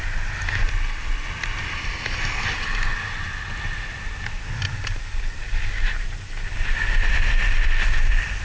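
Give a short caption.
Wind buffeting a helmet-mounted camera's microphone during a fast mountain-bike descent, mixed with the tyres running over a dirt trail.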